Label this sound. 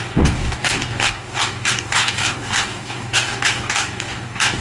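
Rubik's cube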